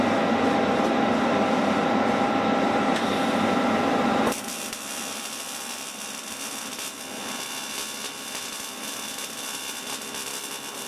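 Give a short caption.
TIG arc on a bronze motorcycle fuel-tank mount, TIG brazing a crack.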